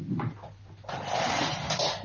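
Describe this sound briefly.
Rummaging for a power cable and plug below a desk.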